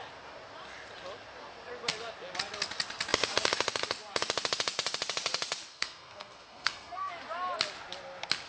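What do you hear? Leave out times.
Paintball markers firing: scattered single shots.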